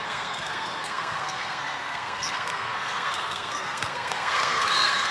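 Echoing indoor gym noise during a volleyball match: a steady mix of players' and spectators' voices with scattered ball bounces and short knocks on the court.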